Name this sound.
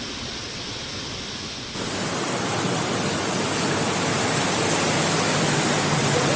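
floodwater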